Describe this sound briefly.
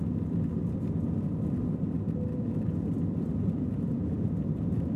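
Airbus A321-200 jet airliner heard from inside the cabin during the takeoff roll and lift-off: a steady, loud low rumble of engine and airflow noise with a faint, even whine above it.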